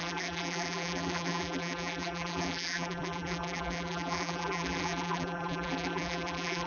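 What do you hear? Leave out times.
Steady wash of sea surf against the rocks.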